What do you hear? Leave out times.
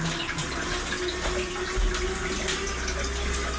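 Water running and trickling steadily from a feed pipe into a plant trough, with many small splashes and drips.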